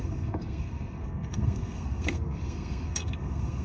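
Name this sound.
motor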